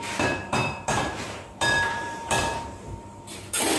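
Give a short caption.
An egg knocked several times against the rim of a glass mixing bowl, each tap setting the glass ringing briefly.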